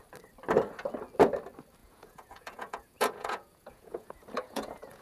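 Jawa 50 type 21 Pionýr moped being kick-started: several kicks in a row, each a ratcheting clank of the kickstart mechanism, with the small two-stroke engine not catching.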